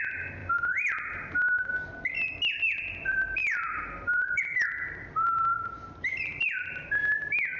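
A girl imitating birdsong, producing it in her throat without using her lips: high whistled notes, about one a second, each sliding down in pitch and then holding, with short sharp chirps between.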